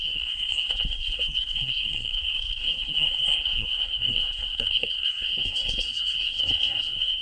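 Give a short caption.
A dense chorus of frogs calling, one unbroken high-pitched trilling.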